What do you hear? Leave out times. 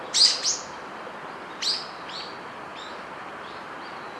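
A wild bird calling.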